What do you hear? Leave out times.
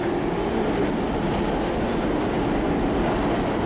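New York City R46 subway train standing at a platform with a steady electrical hum.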